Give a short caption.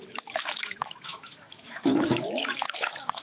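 Hands washing cut hilsa fish pieces in a large metal tray of water: irregular splashing and sloshing as the pieces are lifted and stirred.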